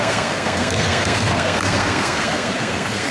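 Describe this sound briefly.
Basketball bouncing on a wooden gym floor, many separate thuds at an uneven pace, with a few short high squeaks of sneakers and players' calls, echoing in a large hall.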